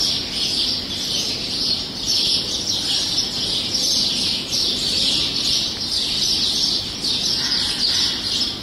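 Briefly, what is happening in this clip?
Many birds chirping at once in a dense, steady, high twittering chorus, with a faint low background hum underneath.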